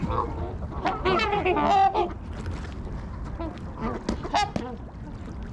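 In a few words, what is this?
goose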